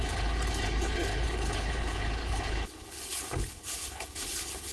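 A small fishing boat's engine running with a steady low rumble, which stops abruptly about two and a half seconds in. A quieter background follows, with a sharp knock and then a smaller one.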